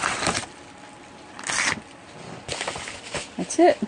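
Paper and packaging rustling and crinkling in short bursts as a padded paper mailer is handled and its contents are pulled out, with a cluster of crinkles at the start and single rustles just before two seconds and around three seconds.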